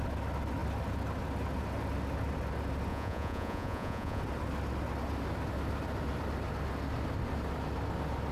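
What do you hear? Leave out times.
Combine harvester engines running steadily: a 1960s Claas Matador Gigant close by, with a Bizon Rekord Z058 driving in. A deep, even rumble with a steady high whine over it.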